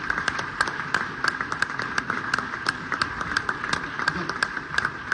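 Scattered hand clapping from a group, several sharp claps a second, over low crowd murmur.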